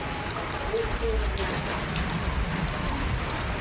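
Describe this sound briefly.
Steady rain falling on a wet paved street, an even hiss with scattered sharper drop hits close by.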